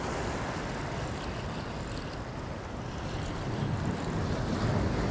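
Wind buffeting the microphone over the steady wash of sea surf breaking on rocks, a low rumbling hiss that grows a little louder about four seconds in.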